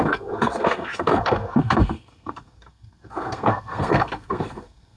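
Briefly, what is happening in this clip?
Clicks, knocks and scraping of computer hardware being handled and fitted together, in two busy spells.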